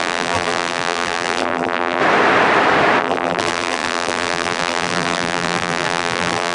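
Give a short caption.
Steady rushing of wind and water by the sea, with wind blowing across the microphone.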